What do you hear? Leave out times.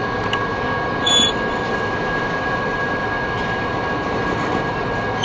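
Union Pacific double-stack container train rolling past: a continuous rumble of steel wheels on rail with a steady high-pitched ring.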